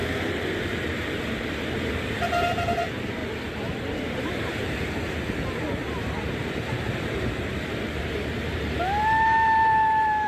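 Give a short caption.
Steady running and road noise from a moving vehicle heard from inside at an open window.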